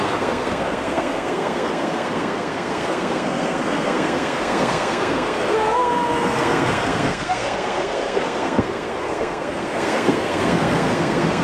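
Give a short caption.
Steady rushing of river whitewater around an open canoe running a rapid, with wind buffeting the microphone.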